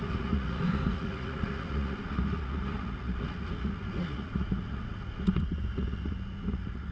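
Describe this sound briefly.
2006 Yamaha YZF-R1's inline-four engine with a Yoshimura titanium exhaust, running under way as the bike is ridden.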